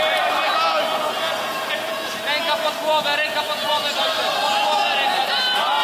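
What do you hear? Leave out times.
Several voices shouting and calling out over one another without a break, from people around the cage during the fighters' ground exchange.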